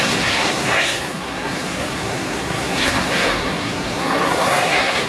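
Trigger spray gun on a hose hissing in several short bursts as it is played over an unfired clay toilet pan, over a steady background rush.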